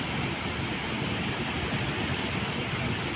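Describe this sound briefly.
Steady rushing roar of Chitrakot Falls and the choppy river, with wind rumbling on the microphone.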